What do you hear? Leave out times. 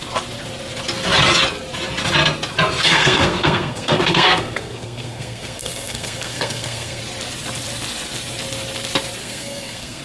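Kitchen cooking sounds.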